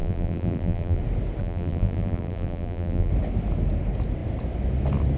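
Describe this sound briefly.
A car driving slowly, its engine and tyres making a steady low rumble.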